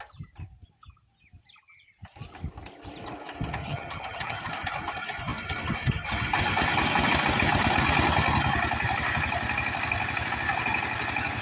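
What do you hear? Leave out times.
Single-cylinder diesel engine of a two-wheel power tiller starting: a few slow, uneven thumps.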